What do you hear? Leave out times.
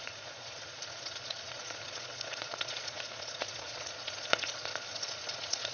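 Tomatoes and onions sizzling in a stainless steel pan, with a wooden spatula now and then knocking and scraping against the pan.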